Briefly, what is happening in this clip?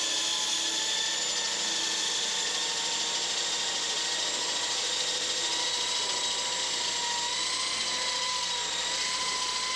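Skylark EH-1 electric RC helicopter's motor and rotor running with a steady high whine while hovering, the pitch wavering slightly.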